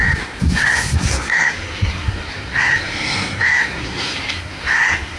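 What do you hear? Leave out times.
House crows cawing, a series of about nine short harsh caws with brief gaps between them. Low rumbling thumps.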